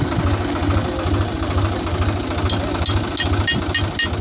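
Swaraj 735 XT tractor's diesel engine idling with a steady low pulse. Just past the middle comes a quick run of about six sharp metallic clinks, the tow chain and hitch rattling as the tow hook-up is worked at the tractor's rear drawbar.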